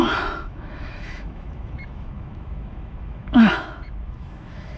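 A person's short strained grunts, twice, about three seconds apart, each falling in pitch, with a softer breath after the first: straining while trying to cut a fishing hook free with pliers.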